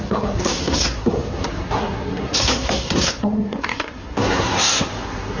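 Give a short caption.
Clicks and clatter of small brass valve fittings being handled and pressed in a press fixture, over a steady low workshop hum.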